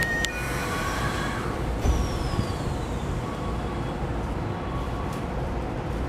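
Keikyu New 1000 series electric train with a Toyo hybrid SiC VVVF inverter pulling away and accelerating, heard inside the car: thin, high inverter whines that shift in pitch over a steady low running rumble, with a low jolt about one and a half seconds in.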